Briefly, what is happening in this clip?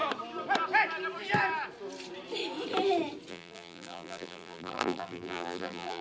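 Voices calling out and shouting across an amateur football pitch during play.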